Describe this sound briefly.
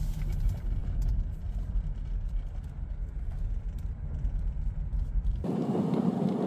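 Car road noise heard from inside the cabin while driving: a steady low rumble.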